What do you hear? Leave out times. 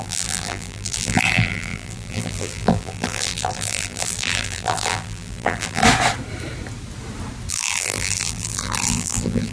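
A person chewing and crunching crispy food close to the microphone: quiet, irregular crisp bites and crackles.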